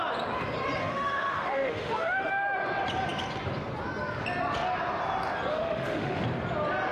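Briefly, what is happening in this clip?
Basketball game in a gym: sneakers squeak on the hardwood court and the ball bounces over crowd noise.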